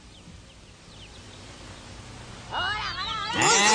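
A faint hiss, then about three seconds in, high-pitched cries that rise and fall in pitch begin. Several overlap and grow louder near the end.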